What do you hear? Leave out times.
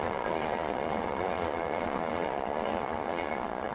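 Express passenger train passing at speed, its wheels clattering steadily over the track.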